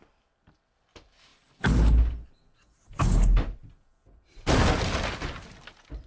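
Three heavy crashing blows about a second and a half apart, each with a deep thud. The third is the longest, a crash with breaking and shattering that dies away over more than a second.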